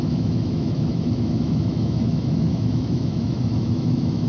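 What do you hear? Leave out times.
Steady low rumble of a Boeing 777-300ER's jet engines and rushing airflow, heard from inside the cabin at a window seat during the descent to land.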